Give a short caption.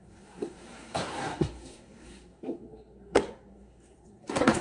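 Handling noises on a plastic and metal deep fryer: a few scattered knocks and clicks.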